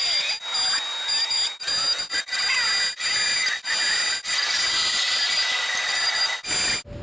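Electric arc welding on steel: a crackling, hissing arc with a steady high whine, broken off briefly about eight times between welds.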